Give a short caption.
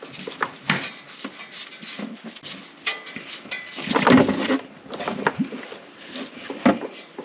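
Scattered clicks, scrapes and handling noise as the plastic hydrostatic transmission filter on a Kubota BX1870 tractor is gripped with filter pliers and unscrewed by hand.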